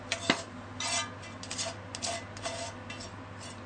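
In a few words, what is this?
tongs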